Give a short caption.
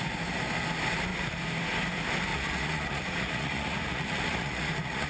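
Rally car engine running at a fairly steady pitch as the car drives on a snow-covered road, under a constant haze of road and wind noise.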